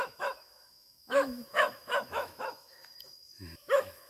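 Dog barking in short sharp bursts: two barks right at the start, then a run of four barks about a second later.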